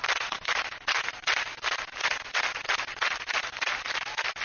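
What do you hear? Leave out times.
Black plastic wrapper crinkling and crackling as hands work it open to pull out an encased card, a fast, irregular run of crackles.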